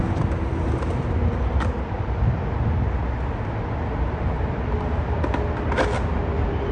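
Skateboard wheels rolling over concrete, a steady rumble, with a few sharp clacks of the board and a last sharp one near the end as the board goes onto a metal handrail.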